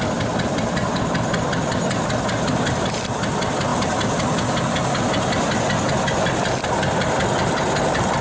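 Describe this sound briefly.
Small narrow-gauge motor locomotive's engine running with a rapid, even beat, growing louder as it approaches and passes close by hauling wagons.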